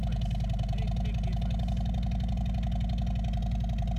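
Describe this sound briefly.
Harley-Davidson Tri Glide Ultra V-twin engine running through aftermarket Rush 4-inch exhaust pipes.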